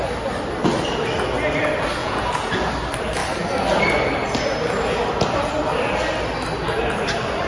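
Table tennis ball clicking off paddles and the table in an irregular rally, a few sharp clicks a second or more apart, in a reverberant hall with voices murmuring in the background.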